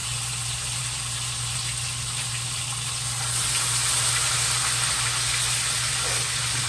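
Beef roast sizzling as it sears in butter in a hot pan, a steady frying hiss that gets a little louder about halfway through as the roast is turned over with forks.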